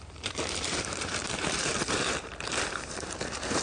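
Clear plastic bag crinkling as it is handled, rising and falling irregularly for a few seconds.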